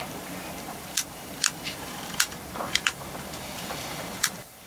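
About six sharp, irregularly spaced clicks from a small plastic circuit breaker being handled as its assembly is finished, its return spring just seated. A short rustle near the end.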